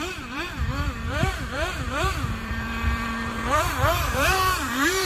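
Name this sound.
nitro RC car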